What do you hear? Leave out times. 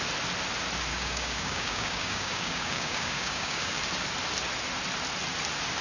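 Steady rain hissing.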